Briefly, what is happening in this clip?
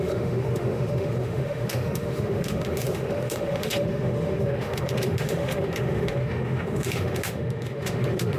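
Irregular clicks and crinkles of fingers handling and pressing black tape over an LCD panel's flat ribbon cable, over a steady low hum.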